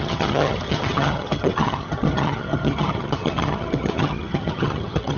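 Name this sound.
horse hooves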